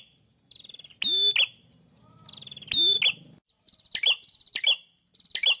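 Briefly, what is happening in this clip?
Red-headed prenjak (prenjak kepala merah, a tailorbird) calling.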